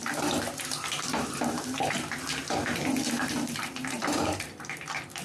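Metal tongs clicking and scraping against a non-stick kadhai as fried boiled eggs are lifted out of hot mustard oil, over a steady sizzle of the oil. One louder knock comes about four seconds in.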